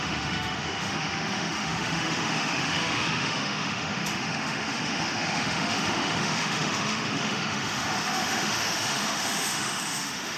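Passenger train coaches rolling past on the rails below: a steady, loud rumble of wheels on track.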